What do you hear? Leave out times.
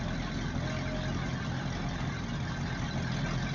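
A Four Winns boat's sterndrive engine running steadily out of the water on stands, its cooling water fed by a hose straight to the engine to bypass the impeller, with water splashing out at the drive.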